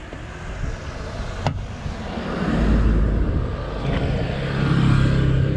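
A motor vehicle's engine running, swelling about two and a half seconds in into a steady low hum, with a sharp click about one and a half seconds in.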